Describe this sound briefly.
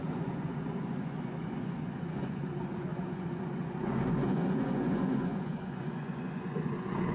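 JCB backhoe loader's diesel engine running and revving up at times as the machine works its hydraulics and moves off.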